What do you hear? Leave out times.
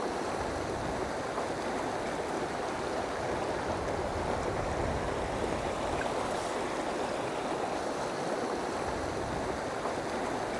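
Steady rush of a river running over rocks and riffles, an even unbroken water noise.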